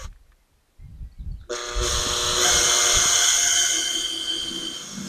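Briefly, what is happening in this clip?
Makita cordless drill boring a 6 mm bit through the plastic hull of a kayak, opening up 3 mm pilot holes: two runs of steady whining with a hiss of cutting plastic.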